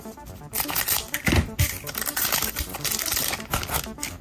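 A trading-card booster pack being torn open, its wrapper crinkling in several short bursts with a few sharp clicks.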